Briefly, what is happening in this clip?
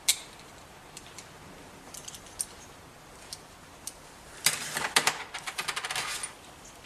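Small metal parts clinking and rattling on a workbench.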